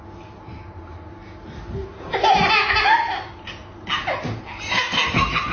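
A toddler laughing in repeated loud bursts, starting about two seconds in after a quiet stretch.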